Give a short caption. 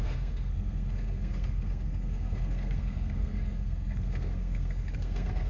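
Inside a moving double-decker bus: a steady low rumble of engine and road noise, with a few brief knocks and rattles from the bus body.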